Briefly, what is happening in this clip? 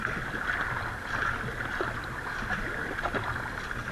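Kayak paddle blades dipping and pulling through calm river water, faint stroke after stroke of small splashes and drips over a steady soft hiss.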